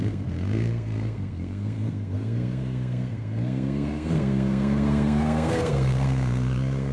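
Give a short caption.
Yamaha Raptor 250 ATV's single-cylinder four-stroke engine revving up and easing off as the quad spins donuts on a dirt road, with loose gravel and dirt spraying from the rear tyres.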